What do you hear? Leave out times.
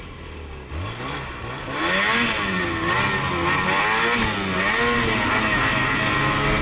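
Ski-Doo snowmobile engine running under a rider's throttle.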